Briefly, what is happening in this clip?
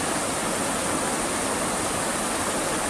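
River water running over rocks: a steady, even rush of flowing water.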